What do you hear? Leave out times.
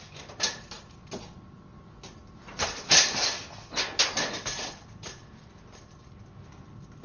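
Handling noise from work in a barn.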